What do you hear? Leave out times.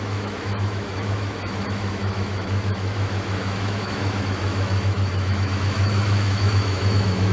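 Class 143 Pacer diesel multiple unit running past at close range.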